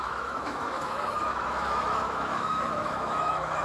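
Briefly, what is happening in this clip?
Steady din of a large flock of laying hens clucking together in a poultry shed.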